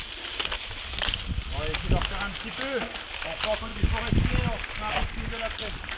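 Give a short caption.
Mountain bikes riding over a dirt forest trail.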